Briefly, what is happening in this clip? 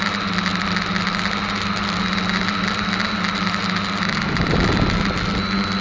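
SK450KK2 quadcopter's electric motors and propellers buzzing steadily in flight, heard from the camera mounted on its own frame.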